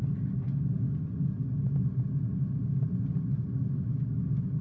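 Steady low rumble of in-flight cockpit noise played by an Airbus A320 flight simulator.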